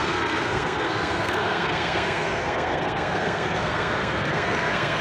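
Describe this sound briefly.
Harrier jump jet's Rolls-Royce Pegasus engine running at hover power, its nozzles turned straight down, as a loud, steady jet noise with a faint steady whine.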